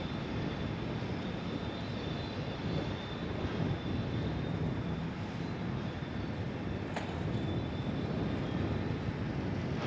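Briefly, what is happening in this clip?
Fire engines running at a fire scene.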